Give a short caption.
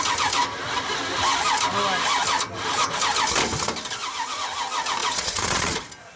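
Freshly assembled small-block Chevy 350 on an engine stand being cranked over by its starter in several bursts, a fast even churning with a starter whine.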